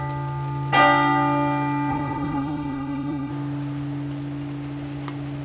Münsing, Deutschland - Münsing - rain and church bell at night
Münsing - rain and church bell. [I used the Hi-MD recorder Sony MZ-NH900 with external microphone Beyerdynamic MCE 82]
Münsing, Germany, 14 May